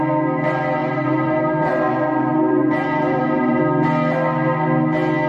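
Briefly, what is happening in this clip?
Several large church bells swinging and ringing together, heard from inside the belfry.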